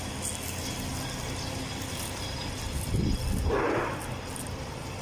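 Steady low rumble of road traffic, with a short louder noise about three seconds in.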